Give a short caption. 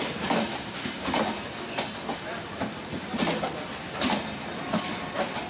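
Passenger coaches of a departing express train rolling past, their wheels clacking over rail joints in a steady run of knocks, over a continuous rumble with a faint thin squeal now and then.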